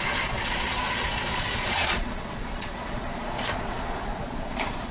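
Toshiba DVR20 VHS tape-deck mechanism running with no cassette in it: a steady whirr of motor and gears, a clunk about two seconds in as it changes mode, then a few light clicks. It is switching modes after being tricked by covering the tape-end sensor.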